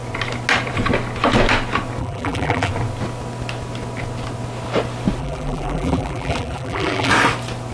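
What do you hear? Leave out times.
Irregular clicks and knocks of hard plastic and metal parts being handled: a DJI Osmo handheld gimbal being fitted and adjusted on its extension arm and small tripod on a wooden table.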